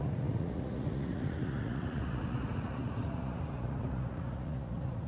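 Steady road traffic noise, with a vehicle swishing past in the middle, its sound rising and then fading away.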